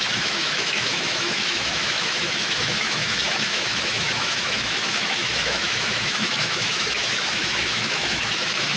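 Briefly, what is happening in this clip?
Water cascading down a stone water wall and splashing into a shallow pebble-lined pool. It makes a steady splashing hiss with scattered small drip-like ticks.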